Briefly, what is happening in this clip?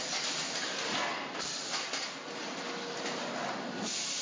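Sawmill head rig running.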